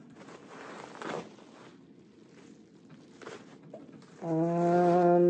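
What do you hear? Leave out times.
Plastic bubble wrap crinkling and rustling as a tablet is slid out of its pouch.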